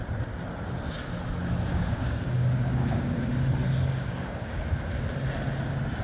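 Gusty wind blowing and rumbling on the microphone, with rain, surging briefly a few times. A low steady hum joins about two and a half seconds in.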